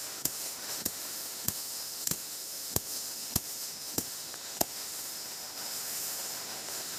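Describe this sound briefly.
Heavy rain falling as a steady hiss, with sharp taps of drops landing close by.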